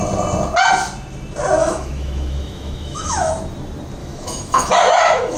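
Pug barking, with shorter yips and a whine between the barks: a sharp bark about half a second in, a falling whine near the middle, and the loudest bark near the end.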